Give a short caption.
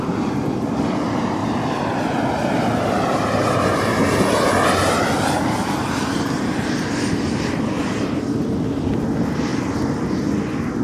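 Aeroplane flying over.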